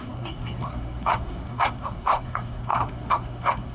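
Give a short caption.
Steel Brause Steno dip-pen nib scratching on paper in short, irregular strokes while writing Korean handwriting.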